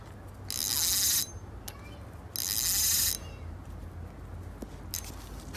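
Penn Battle spinning reel's drag buzzing twice as fishing line is pulled off the spool by hand, each pull lasting under a second. A shorter, louder burst of noise follows near the end.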